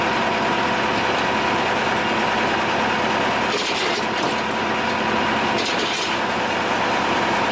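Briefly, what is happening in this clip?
Tractor-driven hydraulic log splitter running with a steady engine and pump hum.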